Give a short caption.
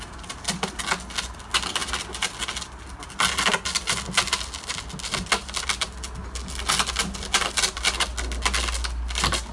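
Airedale terrier puppies' claws and paws clicking and tapping on paving slabs and knocking against a plastic tub.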